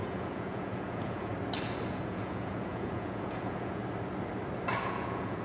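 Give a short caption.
Badminton rackets striking a shuttlecock in a rally.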